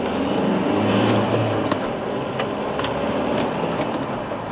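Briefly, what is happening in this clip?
Inside the cabin of an Alfa Romeo 159 with the 1.9 JTDM four-cylinder turbodiesel, driving along with steady engine and road noise.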